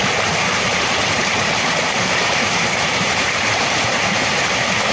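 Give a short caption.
Water rushing steadily through a drainage-ditch culvert pipe, fed through a broken-out beaver dam, with the pipe at full flow.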